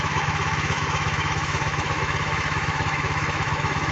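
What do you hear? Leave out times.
A small engine running at a steady, unchanging speed with a low, even hum.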